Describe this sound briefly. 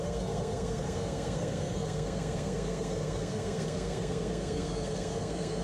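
Jet trainer's engine and rushing airflow heard inside the cockpit in flight: a loud, steady roar with a constant hum and a faint whine that slowly falls in pitch.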